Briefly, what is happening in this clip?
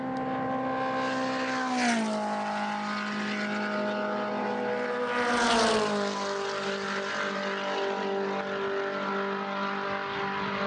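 Midget race car engines running at racing speed as several cars pass close by in turn.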